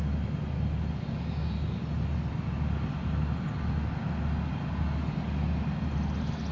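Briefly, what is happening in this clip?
Deep, steady drone of TE10-family diesel locomotives' 10D100 two-stroke opposed-piston engines, heard from afar.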